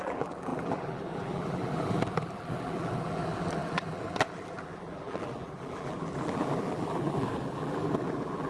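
Skateboard wheels rolling on concrete, a steady rumble, broken by a few sharp clacks of the board: two at about three and a half seconds in and two near the end.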